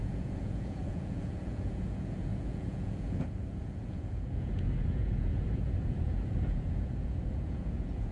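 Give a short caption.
Steady airliner cabin noise on descent.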